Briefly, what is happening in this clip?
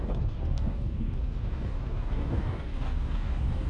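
Steady low rumble of wind buffeting the microphone on a moving e-scooter, with the road noise of the ride underneath.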